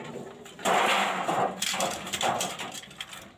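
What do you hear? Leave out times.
Hammer knocking on a sheet-metal gutter as the corner is formed: irregular runs of sharp knocks, closely bunched in places.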